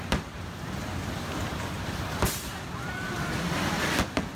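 Fireworks display: four sharp bangs, the last two close together near the end, over a steady low rumble of the show.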